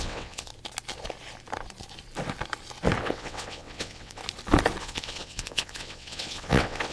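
Gym chalk being squeezed and crumbled by hand: a continuous run of fine, dry crackling with louder crunches every second or two.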